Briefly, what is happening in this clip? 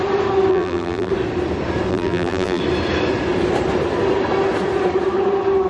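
Freight train of tank cars rolling past at close range: a steady rumble of steel wheels on rail.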